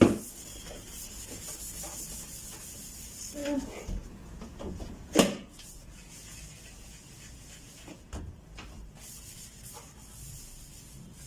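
Soapy sponge scrubbing a stainless steel kettle by hand, a steady rubbing scratch, with a couple of sharp knocks, about half a second and five seconds in.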